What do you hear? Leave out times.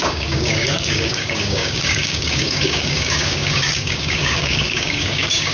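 Hot oil sizzling in a frying pan as food fries.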